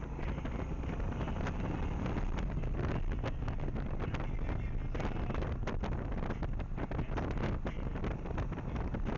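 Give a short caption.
Heavy wind buffeting a motorcycle-mounted camera's microphone at road speed, over the steady rumble of the motorcycle running.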